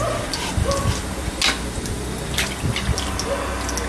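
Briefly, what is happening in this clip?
A thin stream of water from a tap trickling into a stone sink, with scattered short wet clicks and knocks from the fish being gutted under it.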